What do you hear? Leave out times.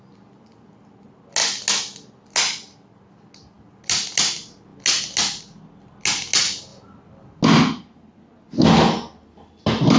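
Sharp clicks of a handheld chiropractic adjusting instrument fired against the back, several in quick pairs.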